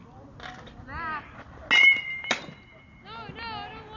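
A metal baseball bat hitting a pitched ball with a sharp ping about two seconds in, ringing for about a second, with a second knock half a second after the hit.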